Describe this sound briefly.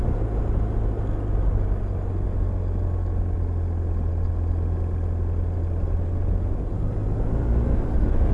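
BMW R1150GS boxer-twin engine running steadily under way, heard from on the moving bike.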